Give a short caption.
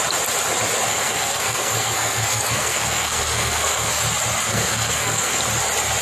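Shallow river flowing over rocks: a steady rushing and babbling of water, with a few brief clicks.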